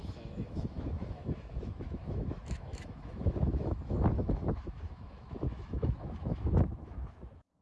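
Wind buffeting the microphone, gusting unevenly over the fading run of a West Midlands Railway diesel multiple unit pulling away. The sound cuts off suddenly just before the end.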